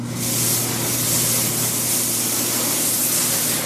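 Steady hissing spray that starts just under half a second in and stops shortly before the end, over a low steady hum.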